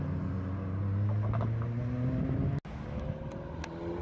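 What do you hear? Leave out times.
Sports car engines accelerating along a road, their notes rising and falling as they pass.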